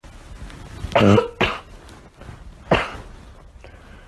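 Three short coughs, about one, one and a half and two and a half seconds in; the first is the loudest.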